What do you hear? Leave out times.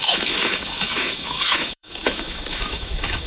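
A few crisp crunches of a puffed snack stick being bitten and chewed.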